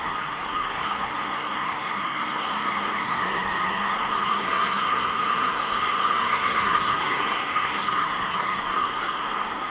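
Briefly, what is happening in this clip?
Go-kart engine running at racing speed, its pitch slowly rising and falling with the throttle, with a few brief dips in level as it lifts off.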